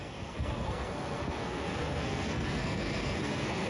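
Surf washing and breaking onto a sandy beach, with wind buffeting the microphone in uneven low rumbles.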